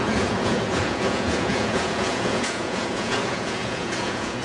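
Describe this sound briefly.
Intermodal train's container cars rolling slowly past: a steady rumble of steel wheels on rail.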